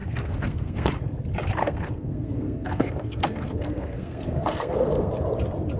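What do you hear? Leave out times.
Water lapping and sloshing against the hull of a small boat, with scattered sharp knocks.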